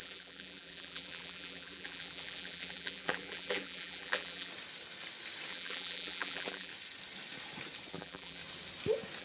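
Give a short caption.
Hot oil sizzling in a frying pan as garlic, green chillies and dried red chillies fry for a dal tempering.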